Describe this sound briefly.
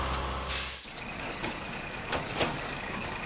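A heavy diesel engine runs steadily.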